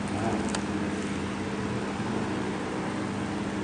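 Steady background hum and noise with a constant low droning tone, like distant traffic or a running fan, and a couple of faint ticks in the first second.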